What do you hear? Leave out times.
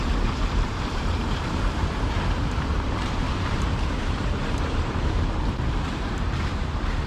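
Steady wet-street noise: tyre hiss from a van crossing rain-soaked cobblestones and traffic on wet roads, with wind buffeting the microphone as a low rumble.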